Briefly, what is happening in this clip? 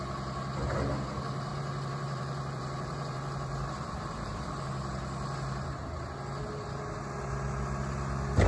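Cat 320E L crawler excavator's diesel engine running steadily while the hydraulic boom and arm are worked, its note shifting slightly as the load changes.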